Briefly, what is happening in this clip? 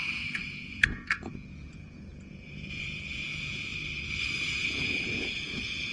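Portable gas camping stove being lit to heat water: a short run of clicks.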